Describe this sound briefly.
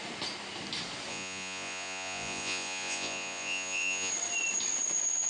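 Freight wagons of a cement train rolling past close by, their wheels clicking and knocking irregularly over the rail joints and points.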